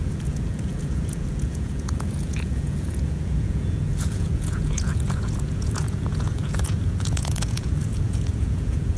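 A cat chewing and biting into a freshly killed rat up close, its teeth giving irregular clicks that come thicker from about three and a half seconds in, over a steady low hum.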